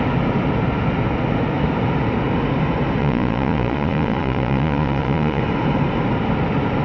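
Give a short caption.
Five-segment solid rocket booster for NASA's Space Launch System in a horizontal static test firing: a steady, dense noise from deep rumble up to hiss, holding an even level with no letup.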